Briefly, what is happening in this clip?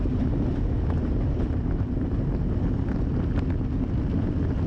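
Heavy wind buffeting the microphone of a bicycle riding at about 18 mph, a loud, steady low rumble, mixed with the running of a passenger train alongside and scattered small ticks.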